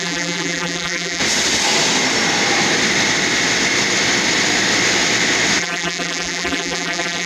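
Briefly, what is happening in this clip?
Compressed-air borehole drilling rig running steadily as it bores, its compressor blowing dust and cuttings up out of the hole, a continuous loud mechanical din.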